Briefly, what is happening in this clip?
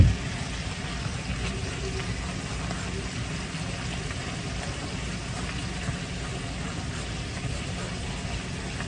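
Head-on shrimp frying in garlic butter in a stainless steel sauté pan, a steady sizzle.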